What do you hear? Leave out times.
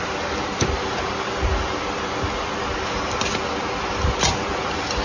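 A utility knife trimming a sheet of Hydro-Turf foam decking, with a few light clicks and taps from the blade and the handled sheet.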